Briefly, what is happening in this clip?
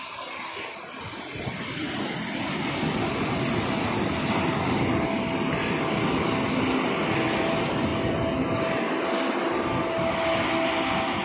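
Ocean surf breaking on rocks and washing up the sand.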